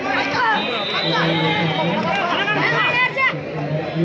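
A crowd of spectators chattering and shouting around an outdoor kho kho ground, many voices overlapping, with louder shouts about half a second in and again near three seconds in.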